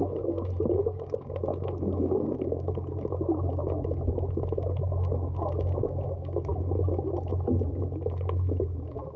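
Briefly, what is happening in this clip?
Muffled underwater sound from a camera in a waterproof housing: water sloshing and scattered sharp clicks and crackles.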